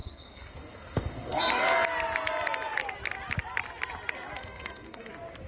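A water polo referee's whistle gives one short, high blast of about two-thirds of a second. About two seconds later spectators break into shouting and cheering, with some claps, which fades after a couple of seconds.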